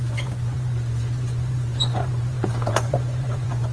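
Small scrapes, clicks and rubbing as a soft soap loaf is worked out of its translucent loaf mold by hand, with a steady low hum underneath.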